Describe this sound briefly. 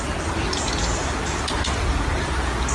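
European robin singing faintly in short, high, warbling phrases separated by pauses, with a few sharp clicks in between.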